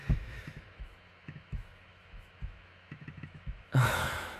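A person's loud exasperated sigh near the end, a breathy exhale lasting under a second, after a few soft low thumps.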